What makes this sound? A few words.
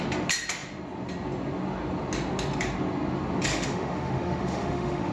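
hammer on anvil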